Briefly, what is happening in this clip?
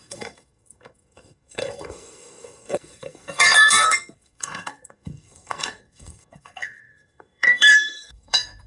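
Copper pipe, brass fittings and metal hand tools clinking and clanking against each other on a hard floor: a series of separate ringing metallic knocks.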